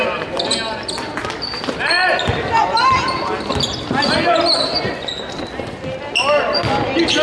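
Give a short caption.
A basketball bouncing on a hardwood gym floor during play, with many sharp ball impacts, over a steady echoing babble of crowd and player voices in a large gymnasium.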